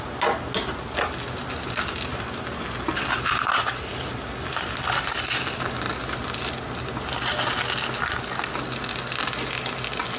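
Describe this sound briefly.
Vegetables sizzling in a miniature metal wok over a small gas flame, stirred with a little wooden spoon that clicks and scrapes against the pan.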